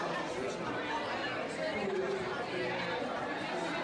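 Crowd chatter: many people talking at once in a busy hall, a steady babble of overlapping voices with no single voice standing out.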